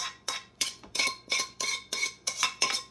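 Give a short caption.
A cooking utensil scraping and tapping against a nonstick wok as stir-fried vegetables are pushed out onto a plate.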